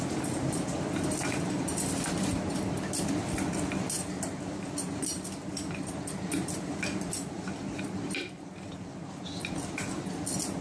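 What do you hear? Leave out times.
Rolling pin working a large sheet of momo dough thin on a tiled counter: repeated rolling strokes with many scattered light clicks and knocks, over a steady low hum.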